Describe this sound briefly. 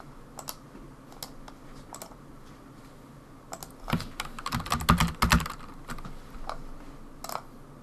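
Typing on a computer keyboard.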